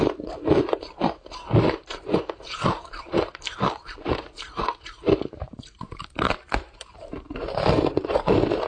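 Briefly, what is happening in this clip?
Packed shaved ice dusted with matcha powder being bitten and chewed.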